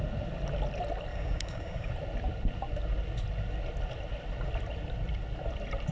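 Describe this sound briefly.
Underwater pool ambience picked up by a submerged camera.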